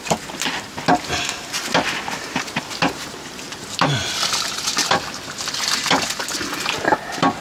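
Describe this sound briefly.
Dry rice being poured from a metal bowl into a pot.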